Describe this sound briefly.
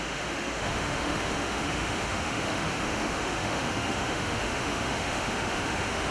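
Steady rushing noise of heavy rain and running water, with no distinct events.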